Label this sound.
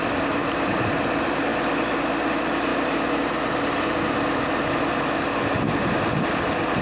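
excavator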